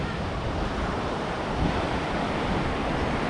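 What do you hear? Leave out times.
Sea waves breaking and washing up on the shore in repeated swells, with wind buffeting the microphone.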